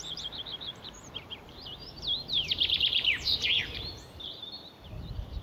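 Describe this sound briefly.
Several small songbirds singing and calling in turn, with varied phrases, trills and rapid chirp series.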